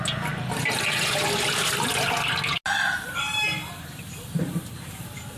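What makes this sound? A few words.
boiling water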